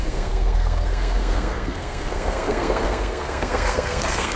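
Water lapping and washing against shoreline rocks, over a low steady rumble.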